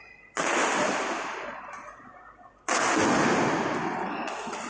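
Two sharp bangs about two seconds apart, each fading slowly in the long echo of a large indoor hall.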